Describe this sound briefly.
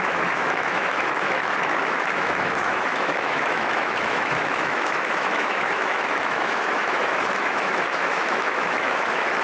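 Concert-hall audience applauding steadily, many hands clapping at once in a dense, even patter.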